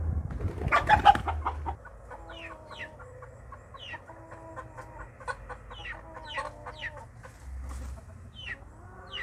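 Chicken wings flapping in a loud, rattling burst about a second in as a bird flies up into a tree to roost, then chickens clucking as they settle in the branches, with many short, high, falling chirps.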